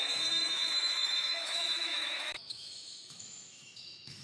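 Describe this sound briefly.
Indoor basketball game: the ball bouncing on the wooden court and players' voices calling out, echoing in the gym.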